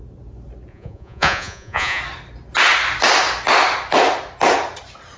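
Five quick hand claps about half a second apart, a little after two fainter puffs of noise.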